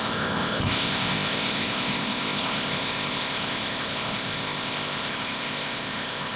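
Steady, loud mechanical roar of engine-like noise, with one brief sharp knock about a second in.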